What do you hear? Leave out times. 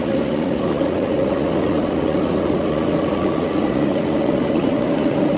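Steady running noise inside a city transit bus: an even engine and drivetrain hum with several faint, steady whining tones.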